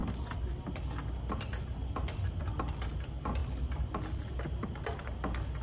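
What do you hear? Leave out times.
Hand ratchet wrench clicking in irregular short runs as fasteners in a car's engine bay are tightened.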